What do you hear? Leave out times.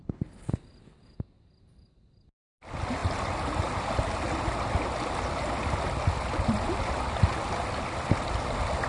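A shallow river flowing over stones and gravel.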